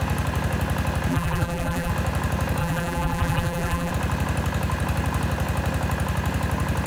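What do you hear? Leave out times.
Mobile rice mill running steadily while milling rice: its engine and milling machinery make a loud, continuous mechanical sound with a fast, even beat.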